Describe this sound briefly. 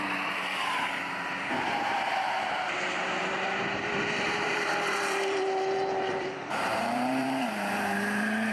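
High-performance sports car engines accelerating and revving as the cars drive past, in several short clips cut together.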